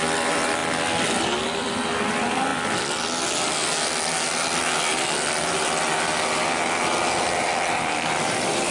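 A pack of racing 131cc automatic scooters running flat out, their small single-cylinder engines wailing together at high revs. The several engine notes overlap and rise and fall in pitch as the bikes brake, lean through a corner and accelerate away.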